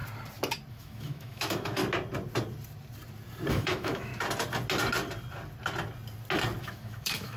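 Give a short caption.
Irregular metal clicks, knocks and clunks as a gas boiler's old gas valve and its fittings are worked loose and handled, over a low steady hum.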